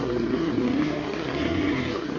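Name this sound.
dirt bike engine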